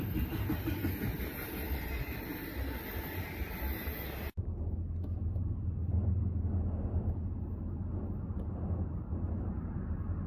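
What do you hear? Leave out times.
Double-stack container freight train rolling past: a loud, steady rumble of cars on the rails.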